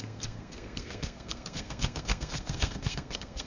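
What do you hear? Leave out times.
A feather fan waved quickly close to the microphone, making a rapid run of short, fluttering swishes.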